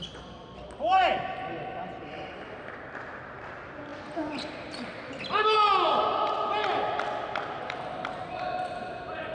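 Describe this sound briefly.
Table tennis rallies: a celluloid-type ball clicking off bats and the table in quick exchanges, with loud shouts from the players after points, several times, in a large hall.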